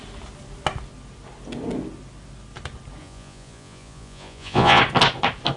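Hands working at a bench with a multimeter and battery cells: a few faint clicks and a knock, a soft rustle, then near the end a quick run of about eight sharp clicks and clacks, the loudest part.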